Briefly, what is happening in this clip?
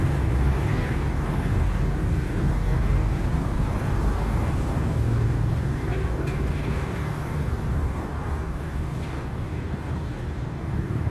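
Street traffic of motorbikes and cars passing on a busy city road.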